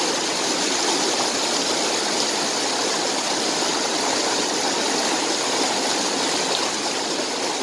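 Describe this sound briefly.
Shallow rocky stream rushing over stones, a steady, even rush of water with no let-up.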